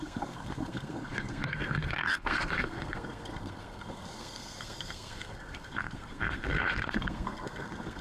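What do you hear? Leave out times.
Scuba diver breathing through a regulator underwater: a hiss on each inhale.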